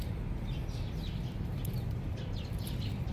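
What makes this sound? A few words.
bird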